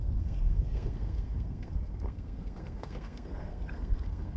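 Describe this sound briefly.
Wind buffeting the microphone with a low, uneven rumble, and a few small clicks and ticks scattered through it.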